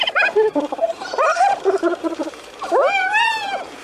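Spotted hyenas giggling: a quick run of short, rising, high notes, more in the middle, then one longer call that rises and falls near the end. The laughing is a sign of stress, aggression and competition over the food.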